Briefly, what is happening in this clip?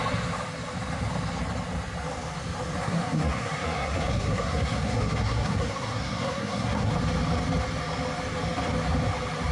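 Bambu Lab X1 Carbon 3D printer printing at its fastest 'ludicrous' speed setting. A steady mechanical whine from its motors and fans runs over a fast, fluttering low rattle as the print head darts back and forth.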